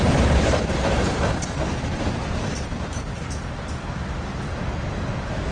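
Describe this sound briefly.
Freight cars of a Canadian Pacific mixed freight rolling past: steady rumble and rattle of steel wheels on the rails.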